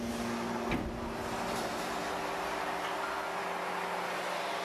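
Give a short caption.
Machinery of an 800-ton press during an automatic die change, as the die is moved out: a loud, steady mechanical hum with a low tone.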